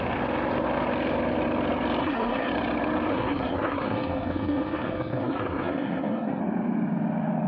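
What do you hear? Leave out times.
Propeller aerobatic aircraft flying by in formation: the radial engines of biplanes and a small monoplane drone together.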